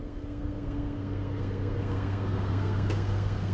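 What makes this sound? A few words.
vehicle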